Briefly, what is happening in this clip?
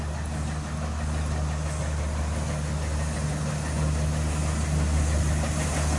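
Steam locomotive passing with its train of carriages.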